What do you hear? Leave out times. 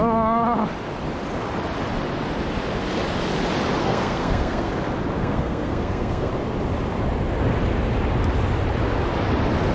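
Ocean surf breaking and washing in the shallows, with wind buffeting the microphone.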